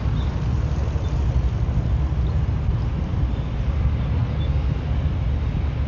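Outdoor city street ambience: a steady low rumble with no distinct events.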